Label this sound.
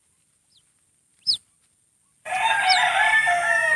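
rooster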